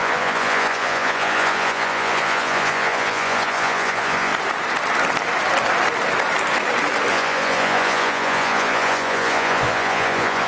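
Members of parliament applauding at the end of a speech, a steady dense clapping that holds without a break.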